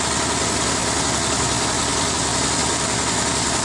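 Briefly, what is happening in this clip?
Tractor's diesel engine running steadily at a constant speed, driving a tube-well water pump by a long belt and pulley shaft.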